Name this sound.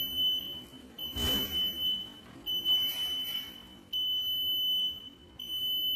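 alarm buzzer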